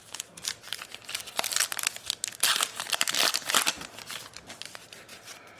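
Allen & Ginter baseball card pack being picked up and torn open by hand, its wrapper crinkling and rustling, loudest about two and a half to three and a half seconds in.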